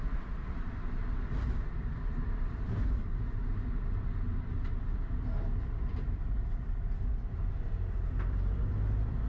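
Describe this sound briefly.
Air-cooled flat-four engine of a VW Bus, fed by freshly synchronized dual Weber 48 IDA carburetors, pulling the bus down the road, heard from inside the cabin with road noise.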